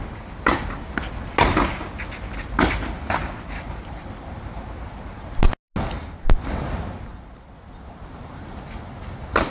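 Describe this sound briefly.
Tennis balls being struck by rackets and bouncing on a clay court in an enclosed hall, heard as a string of sharp pops with a short echo.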